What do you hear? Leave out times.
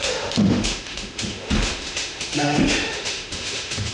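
Feet and hands thudding and tapping on a hardwood floor during gorilla burpees.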